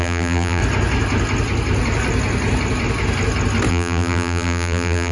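John Deere tractor's diesel engine idling steadily, with one sharp knock about four seconds in.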